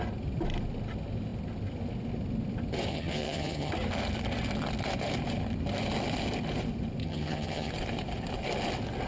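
Clear plastic bag of a power steering pump seal kit being handled and opened, rustling unevenly from about two and a half seconds in, with a few sharper crackles.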